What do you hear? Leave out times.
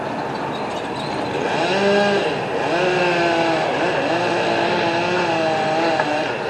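Gas chainsaw revving up and down in uneven surges as it cuts through the trunk of a tree being felled.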